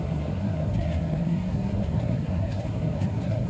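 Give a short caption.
Steady low rumble of harvest machinery heard from inside a tractor cab, with a faint steady whine over it: the tractor pulling a grain cart and a John Deere combine running alongside, its unloading auger pouring wheat into the cart.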